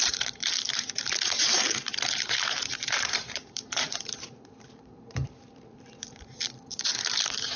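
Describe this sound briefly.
Foil wrappers of Topps baseball card packs being torn open and crinkled by hand.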